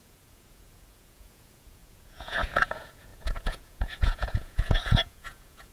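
Puppies nosing and pawing at the camera: a rapid, irregular run of scratches, scuffs and knocks on the camera body, starting about two seconds in, with the sharpest knock about four and a half seconds in.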